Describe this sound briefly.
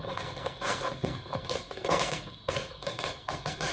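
Irregular small clicks, taps and rubbing as plastic parts are handled and pressed against a polystyrene Apidea mating nuc.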